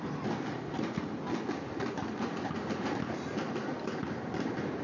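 Loud, continuous din of a street parade: crowd noise mixed with a dense, irregular clatter of short knocks.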